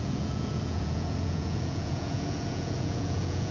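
Scania 113's six-cylinder diesel engine running steadily in third gear, holding the loaded truck back on a long steep downhill, heard as a steady low drone inside the cab.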